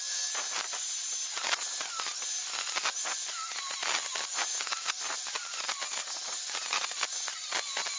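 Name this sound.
wolf howl; angle grinder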